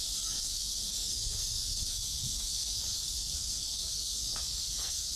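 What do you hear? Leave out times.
A steady, high-pitched insect chorus.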